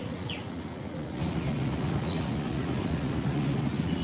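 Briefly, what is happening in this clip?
Outdoor ambience.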